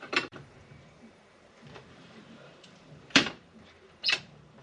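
Three sharp knocks or clatters: a quieter one about half a second in, the loudest about three and a half seconds in, and another just after four seconds.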